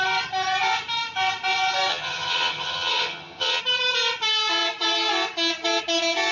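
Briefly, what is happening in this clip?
A bus's basuri horn, a set of roof-mounted trumpet horns, playing a quick tune of stepped notes.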